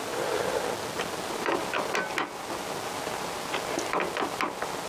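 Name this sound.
ratchet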